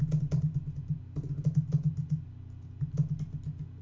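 Typing on a computer keyboard: an irregular run of quick keystrokes, thinning out briefly a little past the middle, then resuming.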